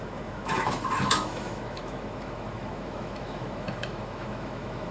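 A short clatter of small metal tools and parts being handled on a wooden workbench about a second in, followed by a few faint ticks over a low room hum.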